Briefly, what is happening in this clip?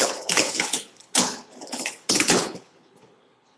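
Tech Deck fingerboard wheels rolling back and forth over a cardboard halfpipe.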